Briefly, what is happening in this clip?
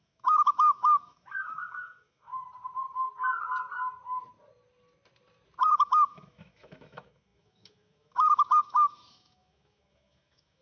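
Zebra dove (perkutut) cooing.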